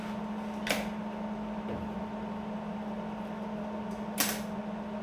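A MIG welder striking two brief tack welds on sheet steel, a short crackle about half a second in and another about four seconds in, over a steady hum.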